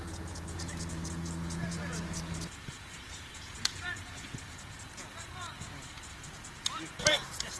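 A steady low mechanical hum that stops suddenly about two and a half seconds in. It leaves a quieter open-air background with scattered distant shouts, then a short call and a sharp knock near the end.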